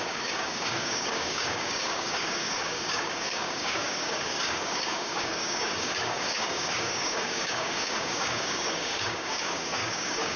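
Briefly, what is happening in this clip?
A Snow (Worthington) 600-horsepower reciprocating natural gas engine running, with an even, rhythmic clatter from its valve gear over a steady hiss.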